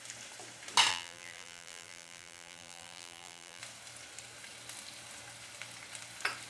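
Chopped onion, garlic, green chili and bell pepper sautéing in oil in a nonstick wok: a steady sizzling hiss. A sharp clack about half a second in and a fainter click near the end.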